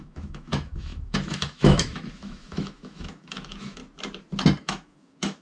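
Softbox mount and light stand parts clicking and knocking irregularly as they are handled and a screw is loosened to fit the mount on the stand, with one sharper knock about one and a half seconds in.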